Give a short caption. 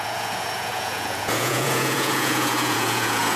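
Tatra 815 6x6 trial truck's diesel engine working at changing revs as it crawls over rough ground.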